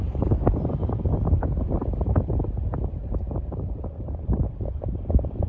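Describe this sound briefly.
Wind buffeting the microphone at an open car sunroof, over the low rumble of the car driving slowly.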